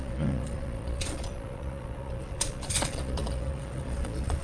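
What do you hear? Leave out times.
Scattered light clicks and scrapes of small metal tools and parts being handled on a workbench.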